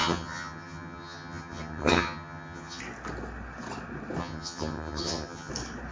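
Light clicks and clinks of children's spoons against plastic divided plates, a few scattered taps with the clearest one about one and a half seconds in, over a low hum.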